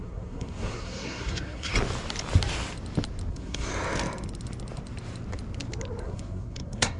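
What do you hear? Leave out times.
Handling noise of a spinning rod and reel while a hooked king salmon is being fought: rustling and many small irregular clicks, over a low steady hum.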